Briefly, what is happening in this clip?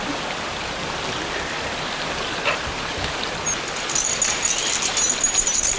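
Steady rushing of a flowing river.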